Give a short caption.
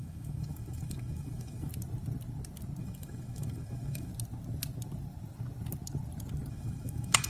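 Wood fire burning in a fireplace.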